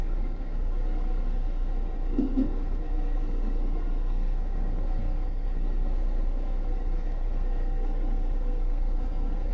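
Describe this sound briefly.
Running noise inside an electric JR commuter train travelling at speed.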